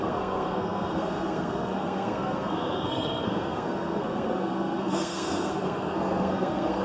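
R62 subway train pulling out of a station and picking up speed: a steady rumble of wheels and motors with a low hum, and a brief hiss about two-thirds of the way through.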